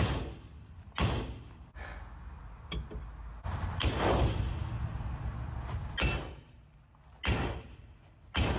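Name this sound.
brake drum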